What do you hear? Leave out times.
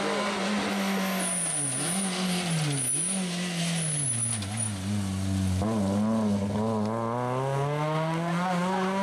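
Small rally hatchbacks' engines revving hard through the gears. The pitch climbs on each burst of throttle and drops sharply as the car brakes and shifts down, several times over.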